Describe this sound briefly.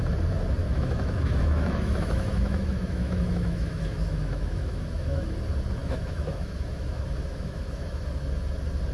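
Inside a Scania N94UD double-decker bus under way: steady engine drone and road rumble with small rattles from the body.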